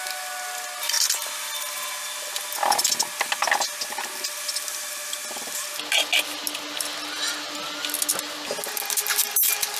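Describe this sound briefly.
Scattered clinks and clicks of hand tools and metal parts being handled on a motorcycle engine, over a faint steady hum.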